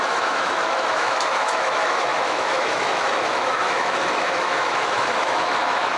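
MTH model subway train running on three-rail O-gauge track, a steady rolling noise of wheels and motor.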